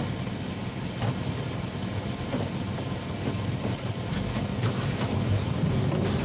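Epson WorkForce inkjet printer running a printhead cleaning cycle to clear nozzles that were printing lines: a steady low mechanical hum with scattered clicks, which come more often and louder in the last few seconds.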